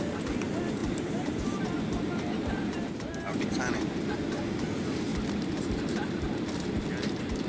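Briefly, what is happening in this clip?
Steady, loud low roar of an airliner cabin in flight on its descent to land: engine and airflow noise.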